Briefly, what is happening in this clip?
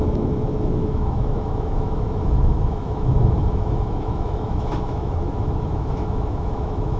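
Interior noise of a Class 444 Siemens Desiro electric multiple unit running on the line as it draws into a station: a low rumble from wheels on track with a few louder bumps and a steady hum.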